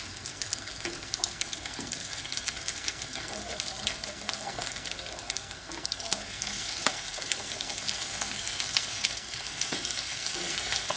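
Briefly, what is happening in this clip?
Minced-meat kebab skewers frying in hot olive oil in a non-stick pan: a steady crackling sizzle with many small pops.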